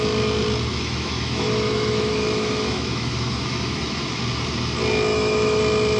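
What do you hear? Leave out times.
Robot Machinery Co. surface grinder running on its three-phase motor, the wheel spinning with a steady hum.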